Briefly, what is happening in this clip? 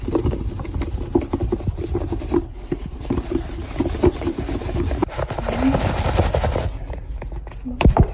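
Tofu cubes and starch powder being shaken inside a closed side-dish container.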